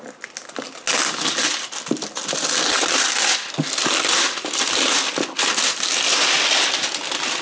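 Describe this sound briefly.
Plastic shrink-wrap being pulled off a board game box and crumpled: a few small clicks.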